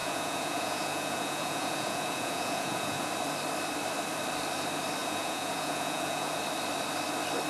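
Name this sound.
background noise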